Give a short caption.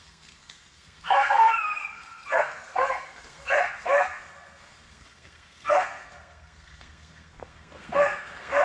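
Beagles baying on a rabbit's trail.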